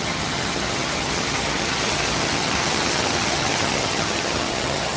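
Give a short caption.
Ocean surf washing onto a sandy shore: a steady hiss of breaking waves in which no single wave stands out.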